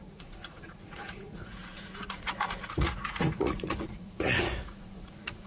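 Scattered plastic clicks, knocks and rustles of hands working a wiring connector loose from a BMW F30's overhead dome light unit, with a louder scrape about three-quarters of the way through.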